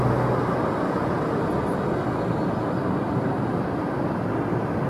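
Steady, loud rush of road and wind noise from a moving car, with a low hum through the first second.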